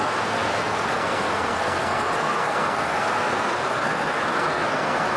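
Gauge 1 (1:32 scale) model passenger train running past on the track, its wheels rolling on the rails with a steady rumble.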